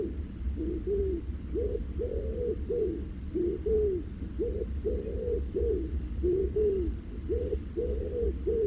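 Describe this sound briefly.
A pigeon cooing.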